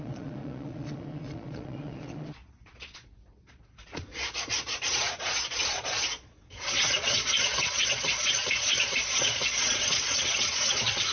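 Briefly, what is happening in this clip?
A small block plane taking rapid short strokes along the edge of a walnut kumiko frame, over a steady low hum.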